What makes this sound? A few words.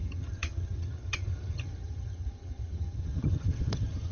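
lighter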